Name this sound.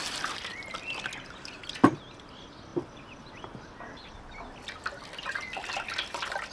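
pouring water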